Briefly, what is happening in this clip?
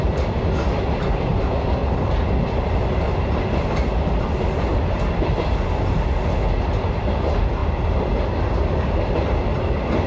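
Electric commuter train running at speed on single track, heard from inside the front cab: a steady rumble of wheels on rail with occasional faint clicks.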